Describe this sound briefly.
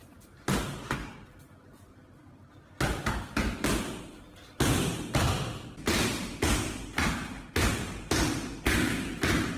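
Gloved strikes landing on Muay Thai pads, sharp smacking thumps with a short echo. A few single hits come first.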